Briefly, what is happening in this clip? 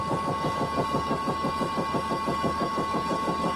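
80 mm shell face mill with APMT carbide inserts taking a 0.8 mm deep face cut in a metal block on a vintage Karger lathe.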